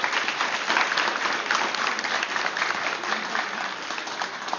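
Audience applauding: dense clapping that thins out near the end.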